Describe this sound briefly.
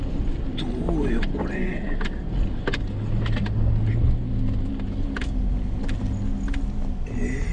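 Suzuki Jimny JB64's small turbocharged three-cylinder engine running at low speed on a gravel forest track, heard from inside the cabin. The engine note rises and falls gently, over frequent clicks and knocks from stones under the tyres and the body jolting.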